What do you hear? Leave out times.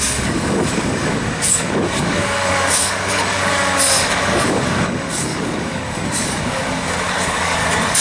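Diesel engine of a Werklust wheel loader working a grass silage clamp, its revs rising and falling as it drives and pushes the grass. A reversing alarm beeps in short spells, and there are occasional sharp knocks.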